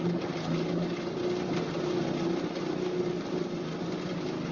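Large cat exercise wheel spinning as a kitten runs in it: a steady whir with a low hum.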